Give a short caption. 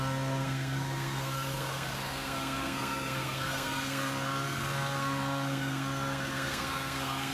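Steady mechanical hum: a low drone with several steady higher tones stacked above it, holding an even level throughout.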